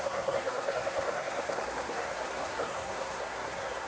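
Model Challenger steam locomotive and its freight cars rolling past on the layout track: a steady rumble of wheels on rails, with a whine that is strongest during the first second and a half as the locomotive passes, then fades as the cars go by.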